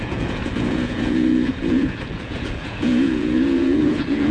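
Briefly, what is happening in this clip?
KTM 300 XC two-stroke single-cylinder dirt bike engine at race pace, heard from on the bike.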